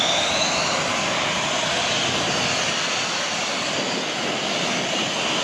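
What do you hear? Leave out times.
JF-17 Thunder fighter's single Klimov RD-93 turbofan running as the jet taxis: a high engine whine over a broad jet rush.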